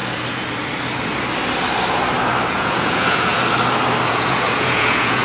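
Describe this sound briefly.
Steady road traffic going by.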